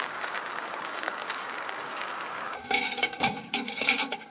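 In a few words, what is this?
mailbox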